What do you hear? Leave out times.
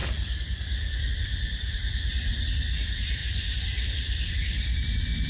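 Steady high-pitched insect chorus in forest, an even buzzing drone.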